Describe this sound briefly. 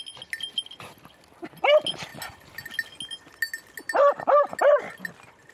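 Beagles giving tongue on a hare's scent: short, high yelps and barks in scattered clusters.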